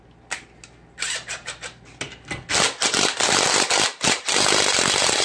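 Harbor Freight Earthquake 3/8-inch 20 V cordless impact wrench tightening a nut on a bolt clamped in a vise. It comes on in short trigger-feathered bursts about one and a half seconds in, then hammers steadily for about three seconds and stops right at the end.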